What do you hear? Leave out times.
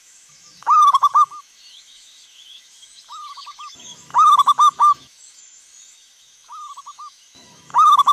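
Zebra dove (perkutut) cooing.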